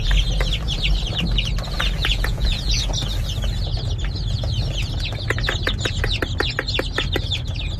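A large brood of young chicks peeping nonstop, their many high chirps overlapping. About five and a half seconds in comes a quick run of sharp taps lasting a couple of seconds.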